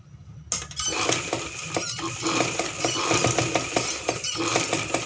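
Sewing machine stitching fabric: it starts with a click about half a second in, runs steadily with rapid repeated needle strokes, and stops abruptly at the end.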